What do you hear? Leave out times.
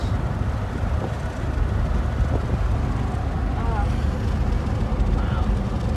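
Steady low rumble of a car's engine and tyres heard from inside the cabin while driving along a highway.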